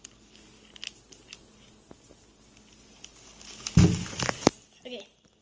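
Mostly quiet, with a few faint ticks, then about four seconds in a short, loud burst of handling noise: knocks and crinkling.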